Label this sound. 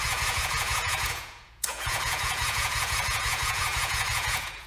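engine starter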